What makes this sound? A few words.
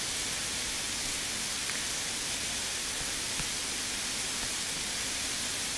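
hiss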